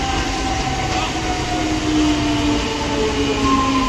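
An electric multiple-unit local train running past and away, a steady low rumble of wheels on the rails with a whine that glides slowly down in pitch.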